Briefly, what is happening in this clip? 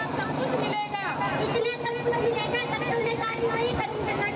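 Girls' voices speaking through handheld microphones and a loudspeaker PA system.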